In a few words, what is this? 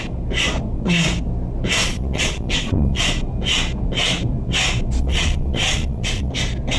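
vegetable peeling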